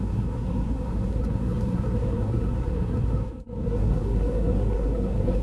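Jet airliner cabin noise: a loud, steady drone of engines and airflow with a constant hum running through it. It drops out for a split second a little past halfway, then carries on.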